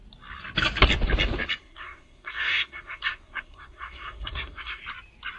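A female duck at a birdseed feeding bowl making a rapid run of short, raspy duck sounds, several a second. There is a louder rustle lasting nearly a second, starting about half a second in.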